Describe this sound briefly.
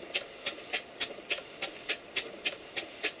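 Stuart Twin Victoria twin-cylinder model mill engine running evenly on compressed air.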